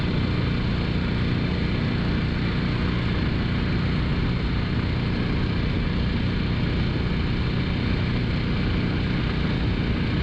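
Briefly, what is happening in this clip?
13 hp Harbor Freight Predator single-cylinder engine on a Backwater Swomp Lite longtail mud motor, running steadily at speed while pushing a heavily loaded jon boat. The engine note holds one steady pitch and level throughout.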